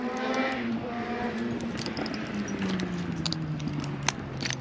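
Engine hum of a passing motor vehicle, falling slowly in pitch as it goes by. A few light clinks of glass shards being handled come through on top.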